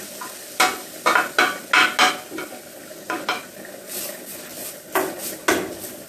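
Spatula scraping grated onion off a metal plate into a frying pan of olive oil, then stirring it, with a string of irregular scrapes and clacks against the plate and the pan.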